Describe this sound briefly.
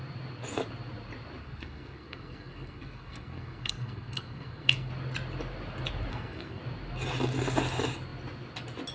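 Metal chopsticks and a spoon clicking and scraping against a ceramic bowl as noodles are stirred, in scattered sharp clicks.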